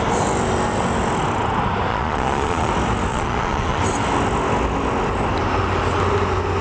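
Steady city road-traffic noise: the dense rumble of passing cars and engines, with a steady engine hum joining about four and a half seconds in.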